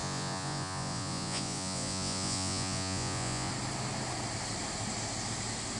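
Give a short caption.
Steady motor-vehicle noise.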